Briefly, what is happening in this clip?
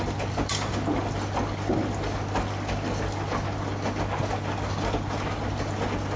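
AEG Lavamat Protex front-loading washing machine in its wash tumble: a steady low hum from the turning drum, with wet laundry flopping and scattered soft clicks.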